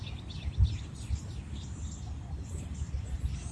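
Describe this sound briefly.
Birds chirping over a steady, uneven low rumble, with a single dull thump late on.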